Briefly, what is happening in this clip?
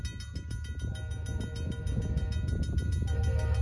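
A fast-ringing RACO mechanical crossing bell clangs steadily while an Amtrak San Joaquin train led by an F59PHI diesel locomotive sounds its horn in the long-long-short-long grade-crossing pattern.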